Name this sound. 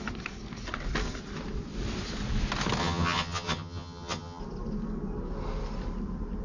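rubbing noise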